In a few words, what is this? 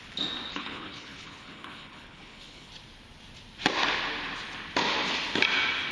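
tennis ball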